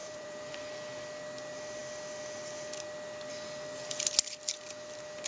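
Double-sided tape being handled and its backing peeled off a small acrylic piece: a short cluster of crinkly crackles about four seconds in and a few light ticks, over a steady faint hum.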